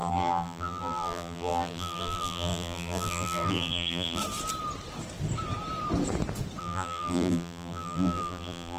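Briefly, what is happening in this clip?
A bird calling one short rising-and-falling note over and over at a steady pace, with other birds chirping now and then.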